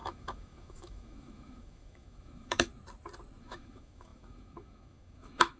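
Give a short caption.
Hobby knife slicing through leather on a plastic cutting board: runs of small scratchy clicks as the blade drags through the hide, with three sharp clicks standing out.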